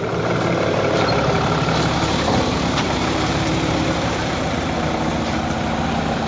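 Diesel engine of a semi-truck tractor unit running steadily at low revs as it pulls its trailer slowly past.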